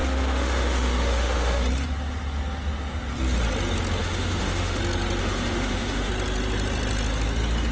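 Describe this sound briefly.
Heavy earthmoving machinery's diesel engine running under load, its pitch rising and falling slowly as it works.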